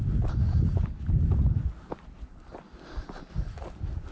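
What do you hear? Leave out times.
Footsteps of a person walking at a steady pace across dry, rutted ploughed-field soil, each step a short crunch. A low rumble comes and goes under the steps.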